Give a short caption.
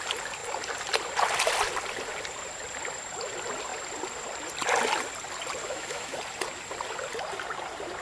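River water flowing and lapping, with splashes from a person bathing chest-deep in it.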